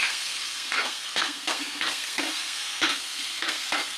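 Diced chicken, onion and garlic sizzling in oil in a metal pan as they are sautéed, with a utensil clacking and scraping against the pan about ten times, irregularly, as the food is stirred.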